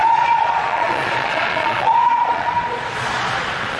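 A person's long high call held twice, each for a second or more, with a slight upward slide at the start of the first, over the noise of an ice hockey rink and its crowd.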